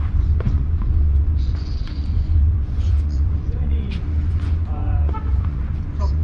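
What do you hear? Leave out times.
Tennis balls struck by racquets and bouncing on the hard court during a rally.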